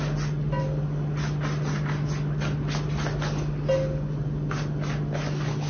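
Silicone pastry brush spreading melted butter over a sheet of dough in faint, quick repeated strokes, over a steady low hum.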